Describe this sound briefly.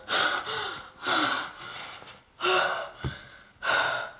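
A girl gasping and panting hard.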